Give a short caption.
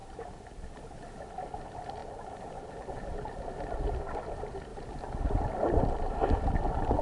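Muffled underwater sound heard through a camera housing.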